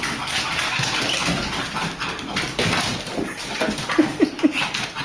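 A pug running laps on wooden floorboards: a rapid, irregular patter and scrabble of paws and claws, with a few brief whimpers about four seconds in.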